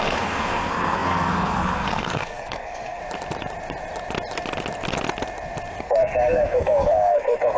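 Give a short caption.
Wind and road rush while cycling.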